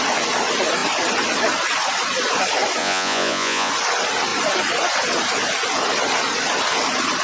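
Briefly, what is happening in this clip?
Creek water rushing over rocks, a steady rush.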